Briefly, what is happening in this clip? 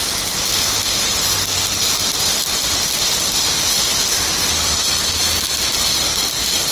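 Shielded metal arc (stick) welding on carbon steel pipe: the electrode arc crackles and sizzles steadily as the bead is laid.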